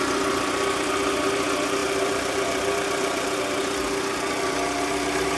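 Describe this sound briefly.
Toyota Estima's engine idling steadily, heard close up in the open engine bay.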